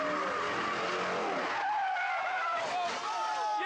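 A car accelerating hard with its tyres squealing as it loses control, then spectators crying out in alarm near the end as it leaves the road.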